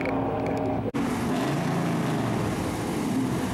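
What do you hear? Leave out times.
Two classic muscle-car V8s, one of them an Oldsmobile 442, racing side by side at full throttle down a drag strip. Their pitch climbs and drops back at each gear change.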